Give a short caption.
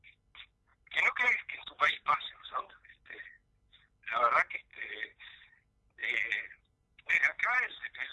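Speech only: a voice talking over a telephone line, narrow and band-limited, in short phrases with brief pauses.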